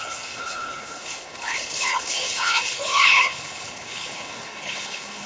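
High young children's voices: a long held note, then a run of short sliding calls in the middle, the loudest part. Under them, the rustle and scrape of dry fallen leaves as small plastic toy rakes drag through them.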